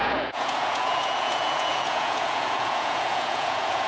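Large stadium crowd noise, a steady dense roar that cuts in suddenly about half a second in. Before it comes a brief stretch of old film soundtrack with a low hum.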